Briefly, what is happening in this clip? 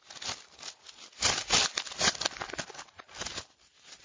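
A paper window envelope being torn, played backwards.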